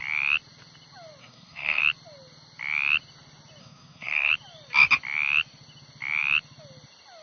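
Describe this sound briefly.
A frog calling.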